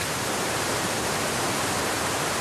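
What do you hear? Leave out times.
Steady wash of water noise from rain and running water, an even hiss with no rhythm.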